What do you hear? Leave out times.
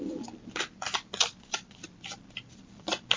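A deck of tarot cards being shuffled by hand.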